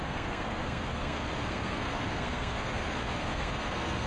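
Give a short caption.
Steady, even hiss of background noise, with no clear calls from the chickens.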